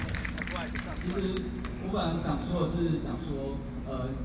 Taipei, Taiwan - Anti-Nuclear Power
Different social movement groups speech, Anti-Nuclear Power, Zoom H4n+ Soundman OKM II